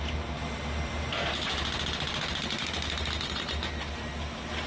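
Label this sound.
spike driver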